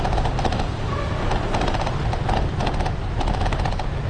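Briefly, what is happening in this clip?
Steady road traffic noise: vehicle engines and tyres running continuously, with no breaks.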